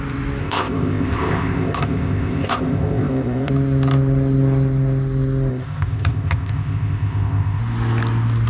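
Scattered sharp plastic clicks as zip ties are threaded and pulled tight around a rod holder on a folding wagon's frame, over a steady low hum that drops slightly in pitch about five and a half seconds in.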